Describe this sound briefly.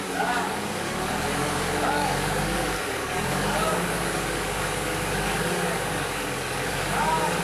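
Cat 50 forklift's engine running under load, its pitch rising and falling as it manoeuvres.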